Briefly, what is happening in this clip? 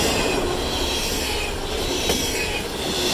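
Double-stack intermodal freight cars rolling past close by.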